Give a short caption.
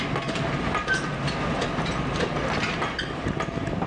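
Train of passenger coaches hauled past close by a diesel shunter: a steady rumble of engine and wheels with many sharp clicks as the coach wheels run over rail joints.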